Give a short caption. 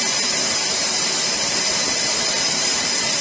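A steady, even hiss of noise that does not change, with no distinct events.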